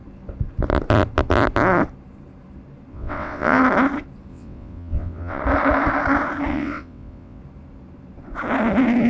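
Close-miked ASMR trigger sounds from small objects worked against foam microphone windscreens. A quick run of sharp taps comes about half a second in, then three rasping, rumbly swells of a second or so each.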